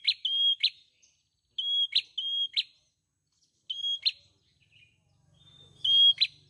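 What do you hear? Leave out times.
A caged prenjak (tailorbird) singing loud, sharp chirps.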